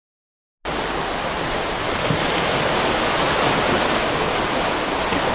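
Steady, even rushing of ocean surf that cuts in abruptly about half a second in, after a brief silence.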